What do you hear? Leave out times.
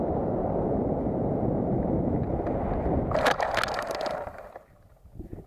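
Wind noise on the nose-mounted camera of a model glider as it glides low over the field.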